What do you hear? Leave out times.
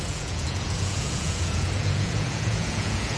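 City street ambience with car traffic.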